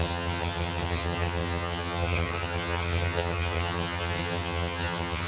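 Small bubbler fountain jets in a garden pond, the water splashing and trickling softly and steadily. A few soft low thumps come in the second half.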